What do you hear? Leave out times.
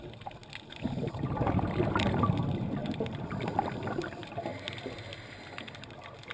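Scuba diver's breathing heard underwater.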